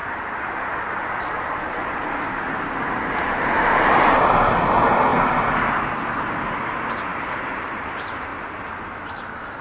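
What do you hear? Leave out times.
Road traffic passing.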